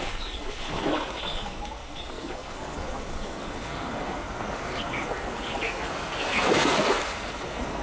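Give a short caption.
Sea waves washing onto a beach.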